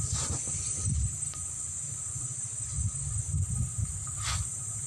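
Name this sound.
rooster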